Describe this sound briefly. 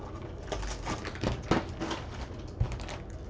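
Trading-card pack wrappers being crinkled and torn open.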